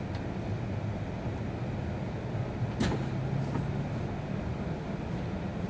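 Cabin noise of an E6 series Shinkansen moving off slowly from a station: a steady low rumble of the running train, with a single sharp knock about three seconds in, followed briefly by a low hum.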